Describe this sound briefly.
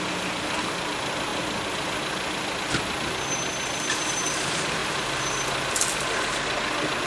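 A flatbed tow truck's engine running as it pulls away, over a steady hiss of background noise.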